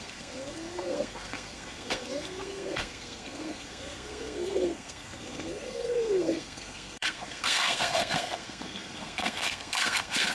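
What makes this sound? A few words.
bird, trowel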